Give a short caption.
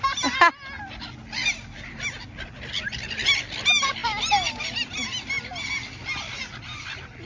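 A flock of black-headed gulls calling, many short harsh squawks overlapping irregularly as the birds wheel and land close by.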